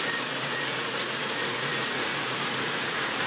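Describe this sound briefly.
Automatic carton folder-gluer (pasting machine) running with cartons going through its belts and rollers: a steady, high-pitched machine noise with a faint low hum underneath.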